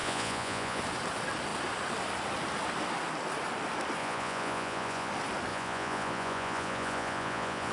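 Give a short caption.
Steady rushing of a forest stream, an even wash of flowing water that does not change.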